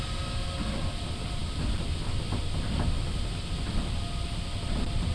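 Steady running noise heard inside an Osaka Monorail straddle-beam monorail car under way between stations: a low rumble from its rubber tyres on the concrete track beam, with a faint steady whine over it.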